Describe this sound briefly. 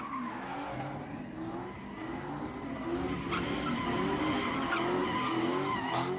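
Cars doing donuts: engines revving up and down under hard throttle while the rear tyres spin and screech on the pavement.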